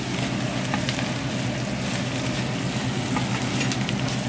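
Chopped pork sisig sizzling as it fries in a pan, with a few light clicks scattered through it.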